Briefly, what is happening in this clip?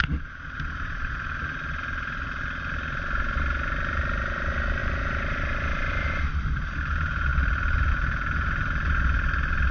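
BMW F650GS motorcycle engine running steadily while riding, under heavy low wind rumble on the camera's microphone.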